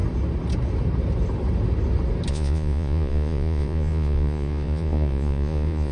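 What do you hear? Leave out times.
Steady low road rumble of a Tesla Model 3 cruising at highway speed, mostly tyre noise on concrete pavement.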